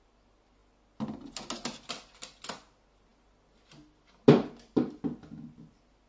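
Pet carrion crow's feet and beak tapping and clattering on a wooden board: two quick runs of hard taps, the second one louder.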